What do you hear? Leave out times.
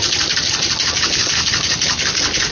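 Liquid shaking in a plastic bottle: a mix of mosquito-repellent lotion and water, shaken by hand to dissolve the lotion.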